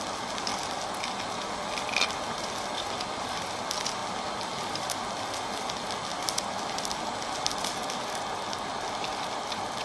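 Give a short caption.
Coal forge fire burning with a steady rush and scattered crackling. A few sharper metallic clicks come through.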